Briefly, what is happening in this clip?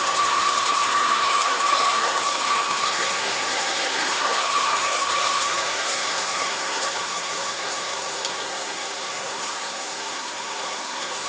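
A pipeline drilling rig and its drilling-mud cleaning plant running loudly and steadily: a constant machine whine over a noisy rumble.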